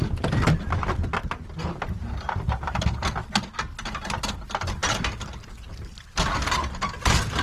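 Lambs' hooves clattering and knocking on the floor and ramp of a livestock trailer as a batch is let out, with knocks and rattles from the trailer's metal gate and partition. About six seconds in, the clatter turns suddenly louder and busier as the flock rushes down the ramp.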